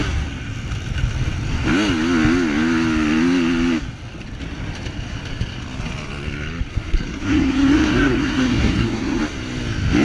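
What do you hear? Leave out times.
Motocross bike engine, heard close up from the bike, revving hard and backing off again and again, its pitch climbing and falling through the gears, with brief drops as the throttle is closed.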